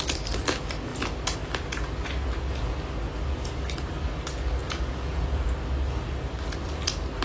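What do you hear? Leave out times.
Close-miked mukbang eating sounds: wet sucking, chewing and crunching on spicy-sauced seafood, with many sharp irregular clicks and crackles over a steady low hum.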